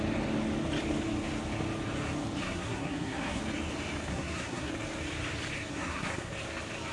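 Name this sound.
chairlift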